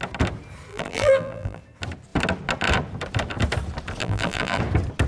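Knife blades fixed to pointe shoes striking and scraping the lacquered wooden lid of a grand piano: irregular taps and thunks, sparse at first and then a dense run of strikes from about two seconds in.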